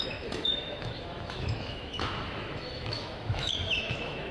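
A badminton rally: several sharp racket strikes on the shuttlecock, and shoes squeaking on the wooden court floor, echoing in a large sports hall.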